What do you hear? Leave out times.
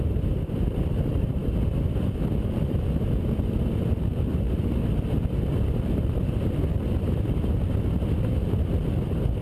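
2003 Honda Accord Type S's 2.4-litre four-cylinder engine and custom duplex exhaust driven hard on track, heard from a camera on the outside of the car under heavy wind rush.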